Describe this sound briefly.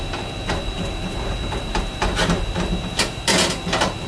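Irregular clicks, taps and light clatter of a stainless steel tray and wire rack as a raw steak is handled and seasoned on it by hand.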